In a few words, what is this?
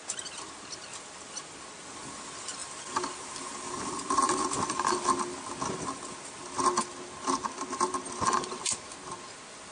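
clicks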